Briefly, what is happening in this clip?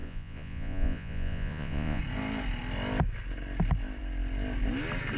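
KTM dirt bike engine revving up and down in short bursts of throttle on a slow, rocky climb, with knocks and clatter from the bike rolling over rocks.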